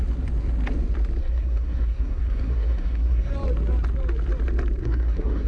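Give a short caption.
Steady low rumble of wind on the camera's microphone during a mountain bike ride, with tyre noise and scattered clicks and rattles from the bike over a gravel track.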